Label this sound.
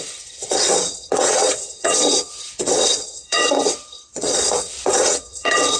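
spatula on wok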